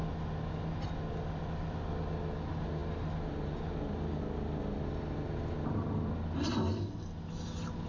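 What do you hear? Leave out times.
Honda side-by-side's engine running at a steady pace while driving on a dirt track, heard from the open cab.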